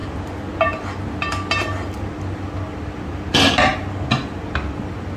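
A spoon clinking lightly against a ceramic plate three times, each clink ringing briefly. About three and a half seconds in comes a louder clatter of kitchenware, then two soft taps.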